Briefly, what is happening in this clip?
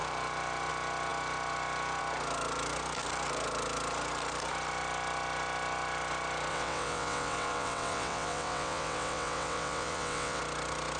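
Engine of a hydraulic log splitter running steadily as the ram drives an ash round through a home-built four-way wedge.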